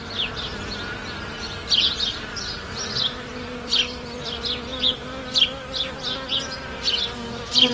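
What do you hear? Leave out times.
Honeybees buzzing as they forage in oriental poppy flowers: a steady low hum. Frequent short high-pitched chirps sound over it and are the loudest events.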